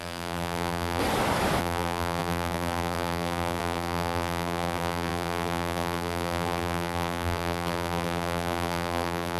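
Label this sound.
ambience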